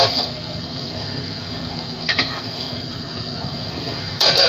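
Wooden spoon stirring bitter gourd, potatoes and lentils in a metal pot of simmering water, over a steady low hiss. There is a clink just after the start, two light knocks about halfway, and a quick run of sharp knocks against the pot near the end.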